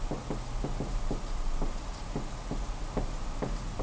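Dry-erase marker writing a word on a whiteboard: a faint, irregular series of short squeaks and taps as the letters are stroked out.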